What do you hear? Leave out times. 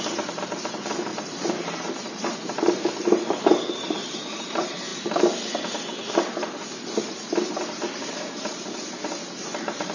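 Handheld whiteboard eraser rubbing back and forth across a whiteboard, wiping off marker writing in a run of irregular scrubbing strokes.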